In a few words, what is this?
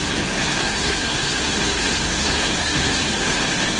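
diesel generator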